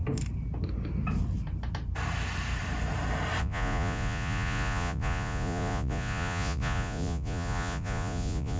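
Airbrush spraying paint in a steady hiss of air, with a short break near the start before the hiss picks up again about two seconds in.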